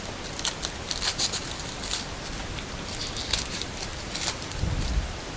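Foil trading-card pack wrapper crinkling and crackling as it is opened and handled: a run of short, crisp crackles for about four seconds over a steady background hiss.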